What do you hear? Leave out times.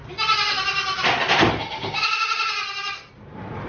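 Goat bleating.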